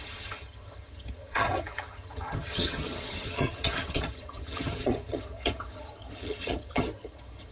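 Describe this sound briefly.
Pipe clips being knocked onto a wall and pipe: a series of irregular sharp knocks and clicks, with handling and rubbing noise between them.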